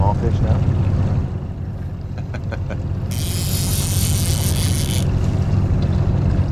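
Boat motor running steadily at low trolling speed, a low even hum. About three seconds in there is a hiss lasting about two seconds, and a few faint clicks come just before it.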